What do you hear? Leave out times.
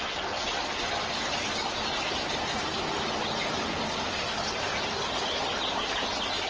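Pool water trickling and splashing steadily without a break.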